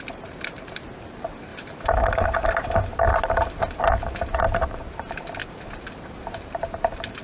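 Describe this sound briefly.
Water heard through a camera on a speargun: a faint, steady underwater crackle of small clicks.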